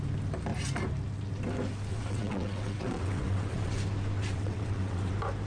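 Beaten egg sizzling in a nonstick frying pan, with several short clicks and scrapes of utensils and containers over a steady low hum.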